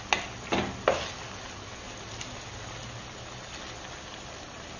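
A spatula knocks against a frying pan four times in quick succession, then a faint steady sizzle of a tomato and zucchini sauce simmering with beaten egg setting in it.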